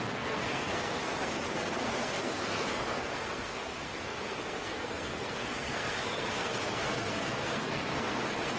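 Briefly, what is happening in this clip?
Atlantic surf breaking on a rocky shore.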